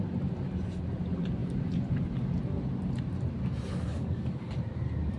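A motor running with a steady low hum, with a few faint clicks over it.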